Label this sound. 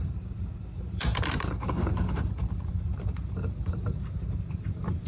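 pouring batter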